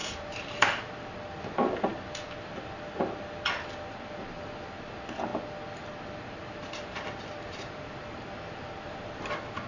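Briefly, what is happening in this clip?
Small metal parts clinking and knocking as a mains inverter's finned metal casing and its screws are fitted back together by hand: irregular sharp clicks scattered throughout.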